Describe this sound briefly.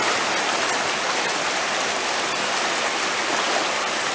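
Fast-flowing river rushing past a rocky bank in high water: a steady rush of water.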